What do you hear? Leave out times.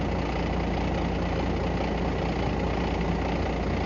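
Mobile crane's diesel engine running steadily, a constant even hum that neither rises nor falls.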